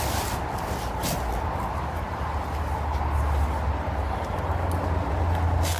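A hot tub shell being handled and pushed over onto an inflatable spa wedge: two brief scrapes, about half a second in and near the end, over a steady low hum.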